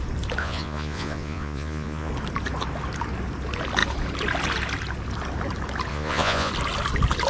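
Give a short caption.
Wind rumbling on the microphone over water lapping at shoreline rocks.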